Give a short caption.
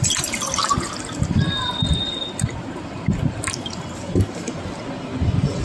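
Water poured into a stainless steel tumbler, splashing and dripping, with a few light knocks.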